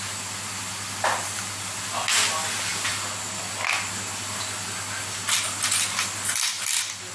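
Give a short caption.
Small metal clicks and taps of watchmaker's tweezers and tools on a Seiko 7S26B watch movement and its holder during assembly.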